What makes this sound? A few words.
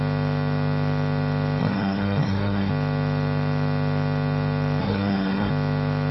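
mains hum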